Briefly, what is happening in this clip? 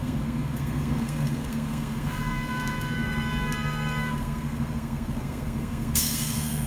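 MBTA commuter rail train horn sounding several blasts as the train approaches.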